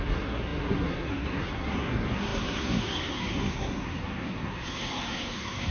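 City road traffic: cars, motorcycles and a bus passing, a steady engine and tyre rumble.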